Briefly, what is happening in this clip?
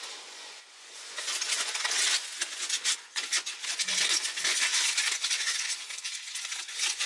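Crinkling and rustling of a clear plastic food wrapper handled while eating, in spells of crackling separated by short pauses.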